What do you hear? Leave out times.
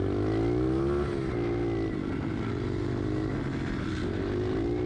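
SSR pit bike's single-cylinder four-stroke engine running under way, heard close up from the bike itself, its revs rising and falling again and again with the throttle.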